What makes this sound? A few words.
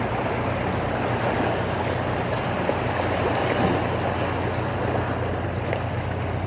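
sea waves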